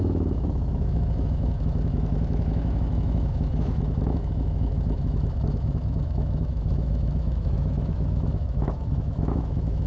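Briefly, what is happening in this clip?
Harley-Davidson Road Glide motorcycle's big-bore 128-cubic-inch V-twin engine running steadily under way through a 2-into-1 exhaust.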